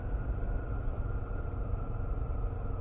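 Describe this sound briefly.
Kawasaki Vulcan S's parallel-twin engine running steadily at a cruise, under a constant low rumble of wind and road noise.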